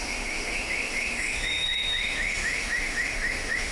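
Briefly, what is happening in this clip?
Birds calling over a steady background hiss.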